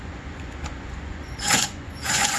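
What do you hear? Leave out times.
Power ratchet on an extension run in a series of short bursts, tightening a hose clamp on the carburetor boot.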